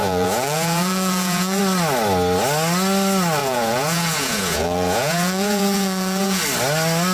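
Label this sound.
chainsaw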